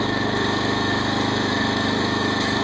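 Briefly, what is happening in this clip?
Champion 2000 W inverter generator's small four-stroke engine starting up and running steadily.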